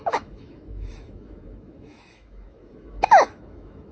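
A tabby kitten giving two short, high calls that fall in pitch, one just after the start and a louder one about three seconds later.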